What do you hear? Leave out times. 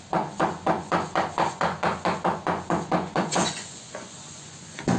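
A mallet tapping a freshly laid floor tile down into its mortar bed.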